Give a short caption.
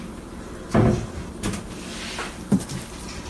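Wooden kitchen cabinet doors being handled and opened: about five short knocks and thumps.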